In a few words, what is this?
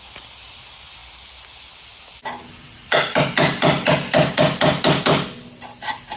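hammer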